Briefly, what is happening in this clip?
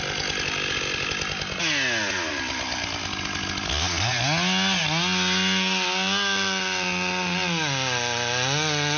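Two-stroke chainsaw running at high revs and cutting a felling notch into a large oak trunk near the base. Its pitch sags and recovers again and again as the bar loads up in the wood.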